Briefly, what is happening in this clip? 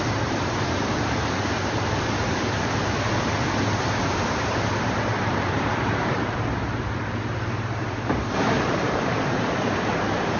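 Automatic rollover car wash running: rotating cloth brushes scrubbing over a small hatchback's wet body with water spraying, over a steady low machine hum. The noise changes character a couple of times as the brushes move along the car.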